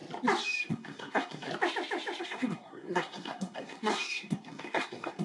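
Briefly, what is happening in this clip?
Solo human beatboxing: a fast, dense run of mouth clicks and percussive vocal drum sounds, with three brief high squeaks spread through it.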